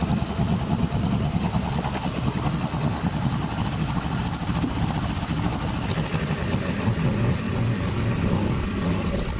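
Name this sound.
feed mixer engine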